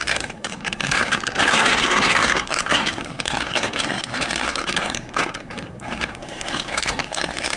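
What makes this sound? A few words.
plastic bag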